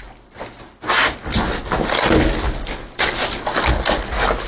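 A cardboard trading-card hobby box being torn open by hand: a string of irregular short rips and scrapes of cardboard and wrapping.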